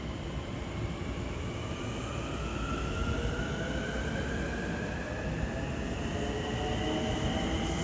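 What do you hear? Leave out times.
Long Island Rail Road electric multiple-unit train pulling out of the station, with steady rail and wheel rumble.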